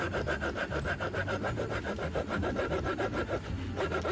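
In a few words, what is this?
hand saw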